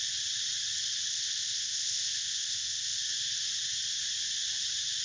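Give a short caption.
Steady, high-pitched chorus of insects, an unbroken drone that does not change.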